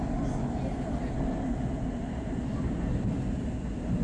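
Warsaw Metro train running, heard from inside the passenger car: a steady rumble.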